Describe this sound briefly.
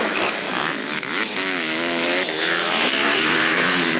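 Four-stroke Honda CRF motocross bike engine, revving up and down repeatedly as it is ridden around the dirt track and over a jump.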